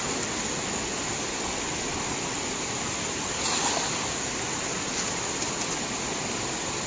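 Shallow rocky river running steadily over rocks, with a brief splash about three seconds in as a thrown cast net lands on the water.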